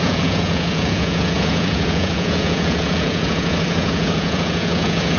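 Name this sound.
engine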